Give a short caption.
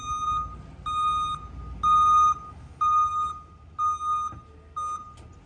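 Small split-body Ford garbage truck driving off.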